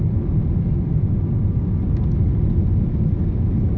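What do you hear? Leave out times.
Steady low rumble of engine and airflow noise inside the cabin of a Boeing 777-300ER on final approach, with its GE90-115B engines running.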